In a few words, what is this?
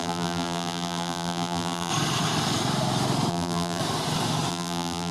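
ambient noise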